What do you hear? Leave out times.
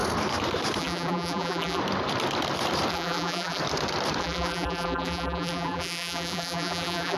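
A flock of feral pigeons on the ground.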